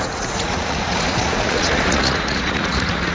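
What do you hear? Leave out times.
A waterfall pouring and splashing onto the water and over a waterproof action camera held at the water surface: a loud, continuous rush of churning water.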